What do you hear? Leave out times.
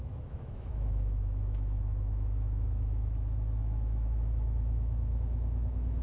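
MAN TGX 470 truck's six-cylinder diesel engine and road noise heard from the cab while driving: a steady, deep drone that dips briefly and shifts pitch a few times.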